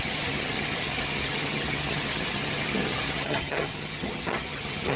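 Steady running noise of a large pedestal fan in a workshop, with a cluster of sharp knocks and clicks about three and a half seconds in and a couple of lighter ones after.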